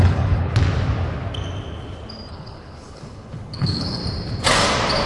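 Basketball bounced on a hardwood court floor three times about half a second apart, echoing in a large sports hall, then thin high shoe squeaks and, near the end, a louder rush of noise as play resumes.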